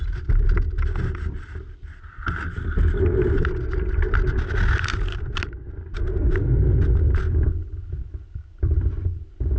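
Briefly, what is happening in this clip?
A bicycle riding over a snow-covered road: a steady rumble of tyres and wind on the microphone, with frequent sharp clicks and knocks from bumps.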